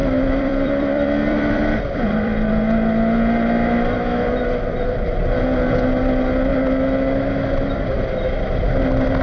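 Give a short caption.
Honda Civic rally car's engine heard from inside the cabin, running hard at speed, its pitch climbing slowly under load and dropping sharply a few times, over steady road and tyre noise.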